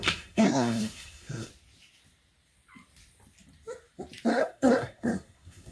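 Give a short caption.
Four-week-old puppies growling and yipping as they play-fight.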